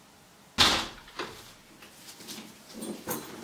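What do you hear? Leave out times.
Interior wooden door handled and shut.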